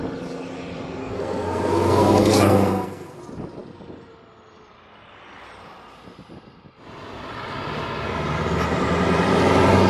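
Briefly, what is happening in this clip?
Heavy trucks, among them Scania tractor units, drive past one after another, each engine swelling as it approaches and falling in pitch as it goes by. Air horns sound during the first passes.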